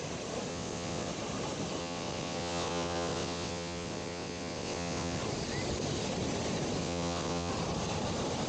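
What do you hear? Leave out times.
Ocean surf washing onto the shore as a steady rush.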